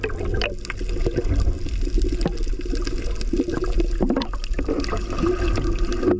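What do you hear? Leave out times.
Underwater sound picked up by a submerged camera: a muffled, steady rush of moving water with scattered clicks throughout.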